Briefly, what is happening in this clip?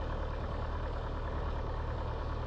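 A Grumman light airplane's four-cylinder piston engine and propeller running steadily at low power as it waits to take off.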